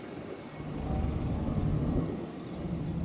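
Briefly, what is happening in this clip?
Turboprop engines of two Pilatus PC-21 trainers flying overhead in formation.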